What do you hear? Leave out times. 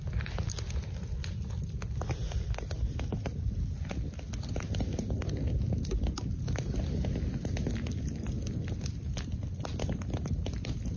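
Wood campfire crackling, with irregular sharp pops.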